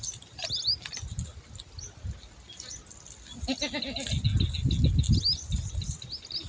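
Near-quiet open air with a faint, distant goat bleat about three and a half seconds in and small high chirps scattered through. A low rumble rises in the second half.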